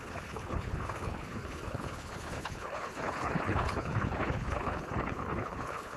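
A vehicle driving along a street, with wind buffeting the microphone over the engine and road noise.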